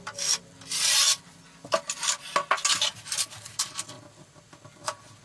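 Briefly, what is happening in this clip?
Steel notched trowel scraping and combing thin-set mortar across the shower floor in quick repeated strokes.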